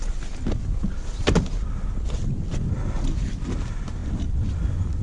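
Wind buffeting the microphone, with rustling and light knocks as the cover of a padded unhooking cradle and a mesh landing net are handled. One sharper knock comes about one and a half seconds in.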